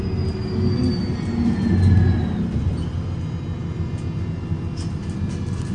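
MAN Lion's City city bus idling at a standstill: a steady low diesel rumble that swells briefly about two seconds in, with a thin high whine that rises just after the start and slowly sinks over the next few seconds.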